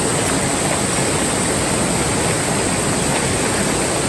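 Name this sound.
river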